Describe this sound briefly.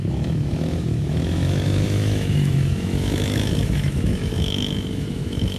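Yamaha TT-R50 mini dirt bike's small single-cylinder four-stroke engine running as it is ridden.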